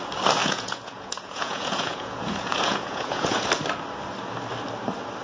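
Soft rustling and crinkling of craft items being handled and rummaged through, with a few light clicks and taps scattered through.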